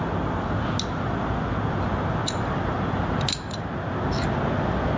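Small, sharp metal clicks, a few seconds apart with a quick cluster about three and a half seconds in, as the blade of a Ganzo FH11 folding knife is fitted onto its pivot against the steel handle liner. A steady low hiss lies underneath.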